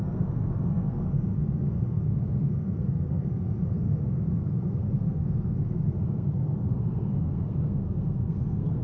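Steady, loud, low drone of a travelling vehicle, even and unbroken.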